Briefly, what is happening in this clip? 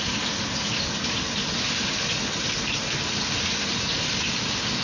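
A steady hiss of food cooking at the stove.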